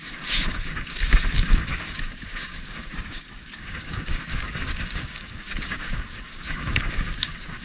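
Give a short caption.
Mountain bike ridden along a dirt singletrack: continuous tyre and trail noise with frequent rattles, clicks and knocks from the bike over bumps, and low gusts of wind on the microphone.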